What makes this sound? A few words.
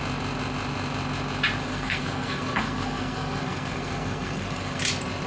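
electrical hum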